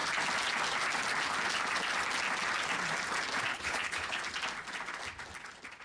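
Audience applauding, a dense patter of many hands clapping that gradually dies down and fades out near the end.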